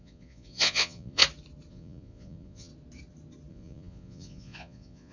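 A few sharp clicks and taps from a clear plastic eyelash box being handled: three in the first second and a half, then a few fainter ticks.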